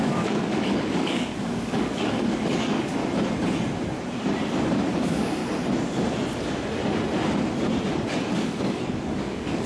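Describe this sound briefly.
London Underground Piccadilly line 1973 Stock train running into the platform and slowing: a steady rumble of wheels on rail.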